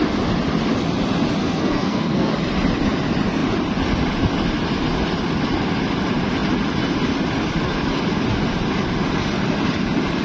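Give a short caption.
Heavy gush of water pouring from a large pump discharge pipe and splashing into a brick tank: a loud, steady rush. The pump's motor runs underneath it.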